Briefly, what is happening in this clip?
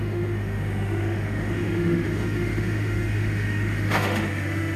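Yanmar mini excavator's diesel engine running steadily, with a constant high whine, as the machine tracks off a flatbed truck deck onto the ground.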